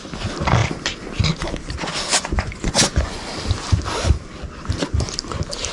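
Boston terrier playing roughly with a stuffed toy: dog noises mixed with the scuffle of paws and plush, in short irregular bursts, with one sharp click about two and a half seconds in.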